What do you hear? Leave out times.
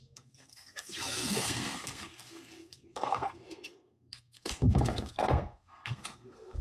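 Handling noise close to a phone's microphone.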